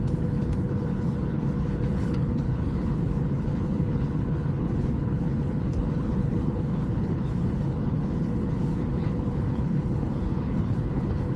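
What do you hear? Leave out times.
Cabin noise inside a Boeing 737 MAX 8 on final approach with its flaps extended: a steady low rumble of airflow and engines.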